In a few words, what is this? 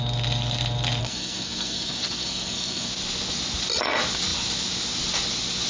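frying pan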